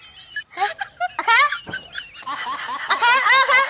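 High-pitched, wavering laughter in several short bursts, loudest near the end.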